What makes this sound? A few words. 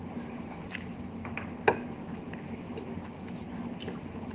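cutlery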